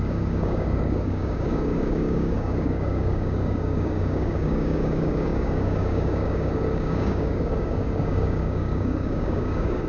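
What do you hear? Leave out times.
Suzuki V-Strom 1050XT's V-twin engine running under way at road speed, with wind noise.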